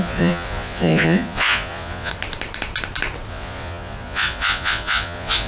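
A voice making two brief sounds, then one loud sharp click about a second in, followed by scattered clicks and a quick run of about five sharp clicks near the end.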